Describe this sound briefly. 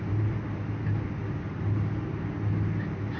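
A low, steady background hum that swells and fades slightly, over a faint hiss.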